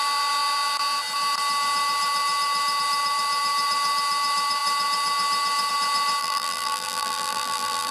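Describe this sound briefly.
Lathe spindle spinning a single-point fly cutter across the face of an aluminium block: a loud, steady whine of several held tones.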